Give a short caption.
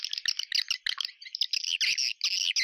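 Swiftlet (walet) lure call track: a dense, continuous chatter of rapid high chirps and twitters.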